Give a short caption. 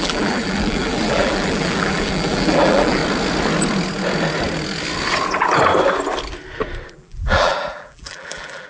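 Mountain bike rolling fast down a dirt trail: steady tyre and wind noise with rattles and knocks from the bike.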